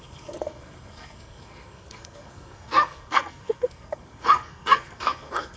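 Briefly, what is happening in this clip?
Barking.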